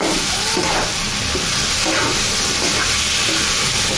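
Mixed vegetables and masala sizzling in a kadhai, with a spatula now and then scraping and knocking against the pan as they are stirred. The masala is being roasted with a little water added.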